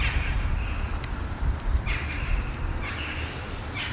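A crow cawing: four short, harsh caws, one right at the start and three more in the second half.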